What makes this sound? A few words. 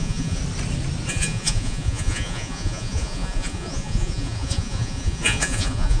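spoon and bowl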